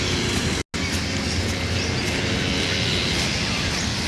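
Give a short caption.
Outdoor ambience.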